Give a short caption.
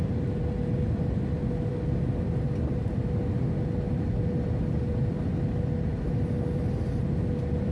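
Cabin noise inside an Airbus A320-family airliner on final approach with flaps extended: a steady low rumble of the jet engines and rushing air, with one constant mid-pitched tone running through it.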